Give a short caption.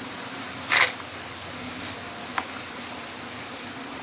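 Camera handling noise.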